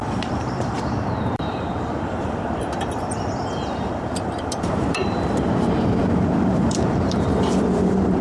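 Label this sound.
motor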